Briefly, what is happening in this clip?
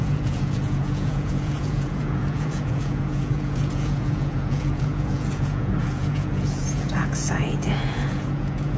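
A steady low hum runs throughout, with a few faint rustles of ribbon and thread being handled.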